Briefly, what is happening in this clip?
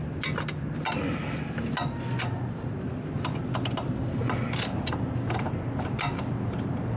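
Irregular light metallic clicks and taps of brake pads and their spring retaining clip being worked into a Suzuki GSX-R1000's rear brake caliper by hand, with a few sharper clicks as the parts shift and seat.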